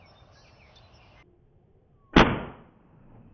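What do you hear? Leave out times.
PCP air rifle shots.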